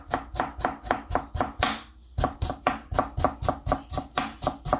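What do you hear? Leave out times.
Kitchen knife slicing watermelon rind into thin pieces on a plastic cutting board.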